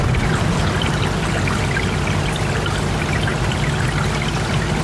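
Running water of a small stream, a steady trickling rush.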